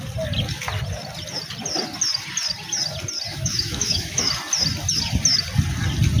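A bird calling in a run of about a dozen short, high, falling notes, roughly three a second, over a low outdoor rumble.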